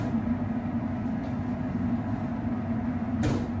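Steady hum of kitchen machinery with a low tone under it, and one sharp knock about three and a half seconds in.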